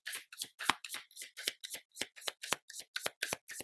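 A deck of tarot cards being shuffled by hand, a faint, quick run of soft card slaps, about four a second.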